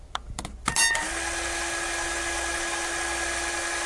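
A few faint clicks, then one sharp loud click about a second in, followed by a steady hiss with a faint low hum tone.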